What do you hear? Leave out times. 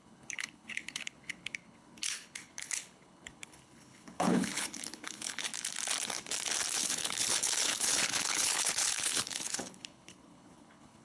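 Thin plastic packaging bags crinkling and rustling in three long spells as small plastic parts are unwrapped, with scattered light clicks of the parts being handled before the first spell.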